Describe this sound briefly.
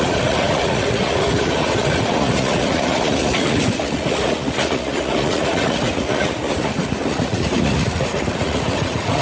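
Passenger train running at speed, with wheel rumble and clickety-clack over the rail joints, while a freight train of bulk cement tank wagons passes close alongside on the next track.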